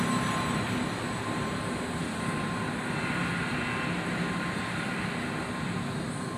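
Handheld butane canister torch burning with a steady rushing hiss, its flame played inside an orange PVC 45° fitting to heat it and free a smaller pipe stuck inside.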